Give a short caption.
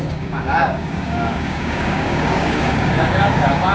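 Roadside traffic noise with the rumble of motor vehicles and people talking in the background.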